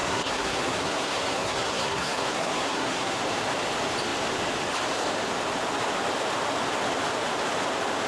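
Heavy thunderstorm rain falling steadily on a bus, heard from inside the cabin as an even rushing hiss, with one sharp click about five seconds in.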